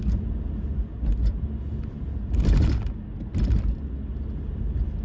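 Road noise inside a moving car: a steady low rumble of tyres and engine, with two short, louder rushing bursts around the middle.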